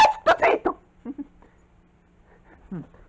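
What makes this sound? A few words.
voice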